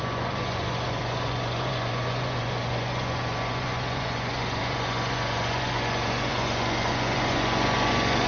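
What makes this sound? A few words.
lawn mower engine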